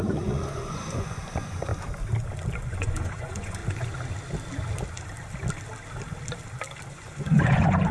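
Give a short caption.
Scuba regulator exhaust underwater.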